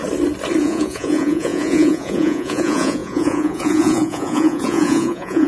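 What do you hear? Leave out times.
Milk squirting from a cow's teats into a steel pot already holding milk, drawn by hand.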